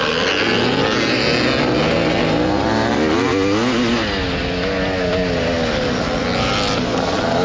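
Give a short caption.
On-board sound of a Yamaha YZ465 two-stroke single-cylinder motocross engine racing, its pitch rising and falling again and again as the rider throttles out of turns and shifts, with other motocross bikes running close ahead.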